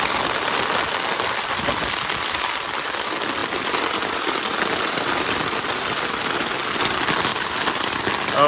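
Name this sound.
rain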